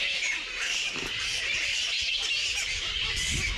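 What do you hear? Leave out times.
A roosting colony of flying foxes calling and chattering constantly, with many overlapping calls at once.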